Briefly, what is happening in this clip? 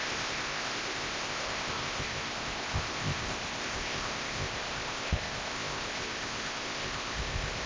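Wood fire burning in a stone oven: a steady rushing hiss with a few sharp pops and crackles.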